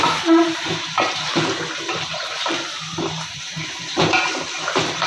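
Raw chicken being stirred into a wet, frying tomato masala in a pot: a watery bubbling sizzle with the spoon scraping and knocking against the pot, a few knocks louder than the rest.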